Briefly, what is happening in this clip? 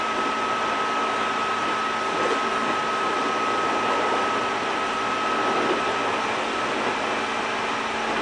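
JR East 205 series 600 subseries electric train running between stations, heard from inside the car: a steady rumble of wheels on rail and running gear with a steady whine.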